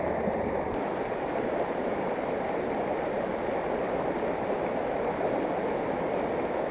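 Steady rush of a shallow river running over rocks and riffles, a little louder from about a second in.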